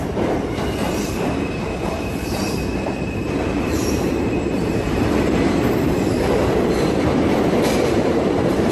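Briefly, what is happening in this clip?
New York City subway train running through the station.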